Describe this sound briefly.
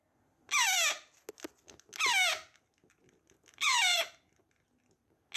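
African grey parrot chick giving food-begging calls while being hand-fed.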